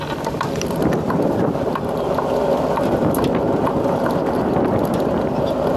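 Bicycle rolling along a wooden pontoon deck, its tyres knocking over the plank joints every fraction of a second, over a steady rumble of rolling and wind noise on the microphone.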